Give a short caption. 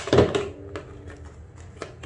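A spatula scraping under card gift tags stuck to an adhesive cutting mat, with the mat flexing and the card peeling off its sticky surface. There are a few rubbing strokes.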